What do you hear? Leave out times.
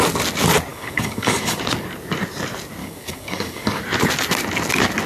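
Irregular crunching and crackling clicks.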